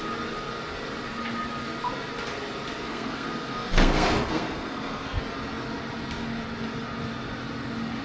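Ghost train ride car rolling steadily along its track, with a sudden loud bang about three and a half seconds in and a smaller knock a moment later.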